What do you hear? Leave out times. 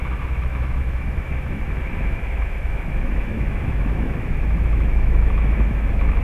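Tow vehicle rolling slowly with a boat trailer behind it, a steady low rumble of engine and tyres on the paving stones, heard through a camera mounted on the vehicle.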